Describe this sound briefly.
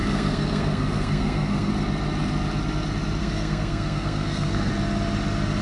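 Kubota B26 compact tractor's three-cylinder diesel engine running steadily while the tractor drives.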